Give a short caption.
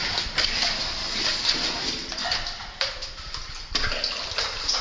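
Water splashing and sloshing as a caver wades through a flooded cave streamway, with a steady rush of water under the splashes.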